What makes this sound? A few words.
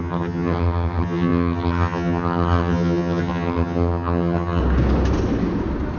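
bowling ball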